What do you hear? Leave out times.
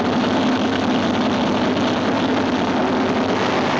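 Super Stock drag race cars' engines running hard at wide-open throttle, a dense loud roar.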